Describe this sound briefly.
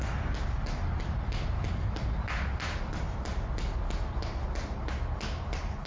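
Skipping rope in steady use.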